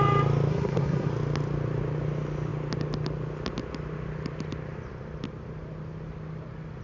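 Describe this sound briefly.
A motor vehicle passing.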